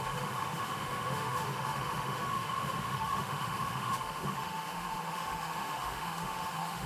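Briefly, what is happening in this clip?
Electric centrifugal spinner running steadily, whirling a basket of fried jackfruit chips to throw off the oil.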